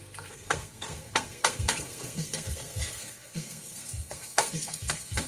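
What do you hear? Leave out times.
Hamburger and onions sizzling in a frying pan as they are stirred, with the utensil scraping and knocking against the pan in a scatter of sharp clicks.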